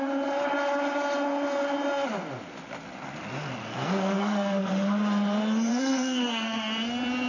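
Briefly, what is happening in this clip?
Engine of a radio-controlled racing boat running at high revs with a steady, buzzing whine.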